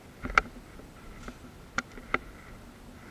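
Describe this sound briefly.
Footsteps crunching and clattering over loose broken bricks and debris.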